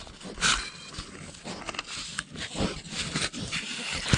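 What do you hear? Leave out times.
Mini pig rooting in dirt and debris with a camera strapped to her body, heard as irregular close-up scraping, rustling and crackling with a few louder knocks.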